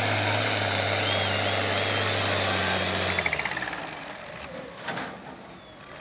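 International 1466's turbocharged six-cylinder diesel running hard under full load pulling the sled, then dropping away suddenly about three and a half seconds in as the pull ends. A single sharp knock comes about five seconds in.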